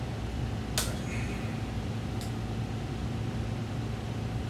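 Steady low mechanical hum, like room air conditioning. A sharp click comes about a second in and a fainter one a little after two seconds, as a plastic drink bottle's cap is twisted.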